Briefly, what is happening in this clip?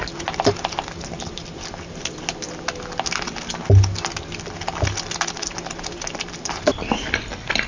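Close-miked chewing and biting of barbecued chicken wings: irregular sharp clicks, smacks and mouth sounds as the meat is torn from the bone and chewed.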